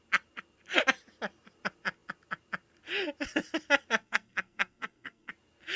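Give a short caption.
A man laughing hard.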